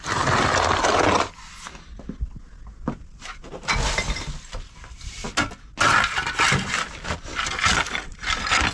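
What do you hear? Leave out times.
Shovel scraping and digging into loose rubble, gravel and broken concrete.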